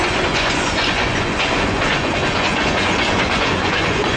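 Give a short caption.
Freight cars (covered hoppers and open gondolas) rolling past, their steel wheels clicking steadily over the rail joints over a continuous rolling noise.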